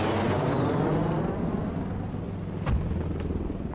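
A car passing by, its sound sweeping down in pitch as it goes past over the first second or two and then fading. A single sharp thump comes about three seconds in.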